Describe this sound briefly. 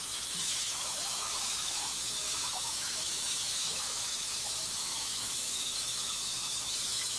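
A metal fish scaler scraping the scales off a yellow mullet on a wooden chopping block in quick repeated strokes.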